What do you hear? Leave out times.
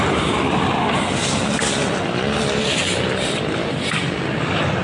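Petrol brush cutter engine running, its revs swelling and falling as it cuts roadside weeds.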